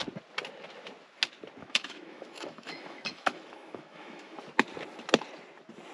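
A hiker climbing a rocky boulder slope: irregular sharp clicks and knocks of boots and gear striking rock, over the rustle of movement, with two louder knocks near the end.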